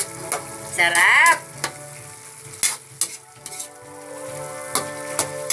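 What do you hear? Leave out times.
A spatula stirring sautéed bitter gourd and pork in a metal wok, clinking and scraping against the pan about a dozen times at an uneven pace, over a steady sizzle of the simmering food.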